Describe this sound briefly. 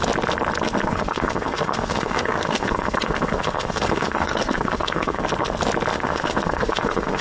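Water boiling, a steady dense bubbling with no change in pace.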